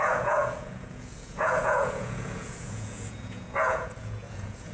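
A dog barking a few times in short bursts spaced a second or two apart, some barks coming in quick pairs.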